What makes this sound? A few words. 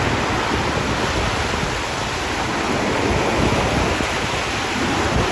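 ocean waves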